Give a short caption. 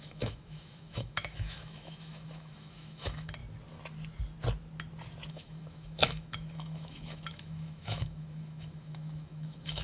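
Hands kneading and folding glittery slime with crushed makeup powder in a glass dish, making irregular sticky pops and clicks, a few of them sharp and loud. A steady low hum runs underneath.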